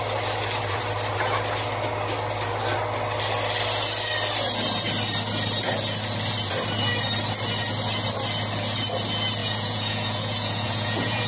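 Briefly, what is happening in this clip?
Stick-welding arc crackling and sputtering with scattered pops as an electrode is run along the steel of an excavator bucket, over a steady low hum.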